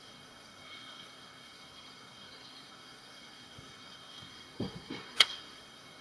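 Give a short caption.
A man diving for cover on a grass lawn: several dull thuds of footfalls and his body hitting the ground.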